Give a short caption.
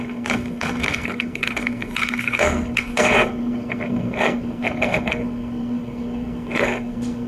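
A small green plastic gas lighter being handled and turned over in the hand.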